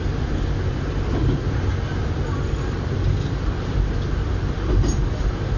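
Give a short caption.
Running noise inside a Kantō Railway KiHa 310 diesel railcar under way: a steady low rumble of engine and wheels on rail.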